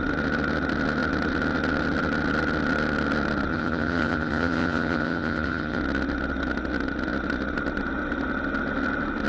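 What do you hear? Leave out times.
Small two-stroke moped engine running steadily while riding.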